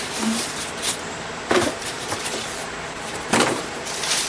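Clear plastic bag around a new circular saw crinkling and rustling as it is handled and pulled open, in several short spells with a few light knocks.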